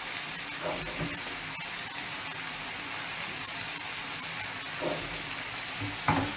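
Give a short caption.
Pot of water boiling on a gas stove, a steady hiss, with a few faint knocks as spelt gnocchetti are tipped off a board into it.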